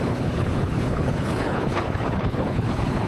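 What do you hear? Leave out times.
Motorcycle ride heard from an on-bike camera: heavy wind rush with engine noise underneath while riding in traffic.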